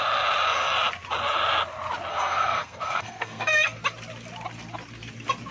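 Caged white laying hens calling loudly. A run of long, harsh calls with short breaks fills the first three seconds, then one short, sharp squawk follows a little before four seconds in.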